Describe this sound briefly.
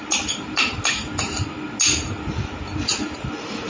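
Metal spoon clinking against an upturned ceramic bowl, about a dozen quick, uneven strikes as the curry is knocked and scraped out onto a plate.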